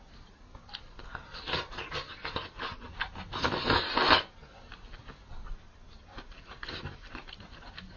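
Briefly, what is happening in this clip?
Close-up eating sounds of a person chewing a spicy noodle soup with seafood and meatballs: many small wet mouth clicks and smacks.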